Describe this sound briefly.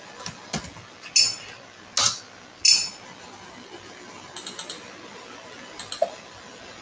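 Computer mouse clicks and keyboard key presses, scattered and irregular.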